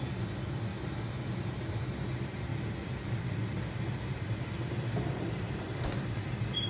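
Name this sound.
rumble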